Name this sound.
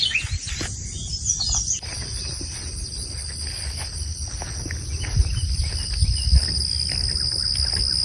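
bird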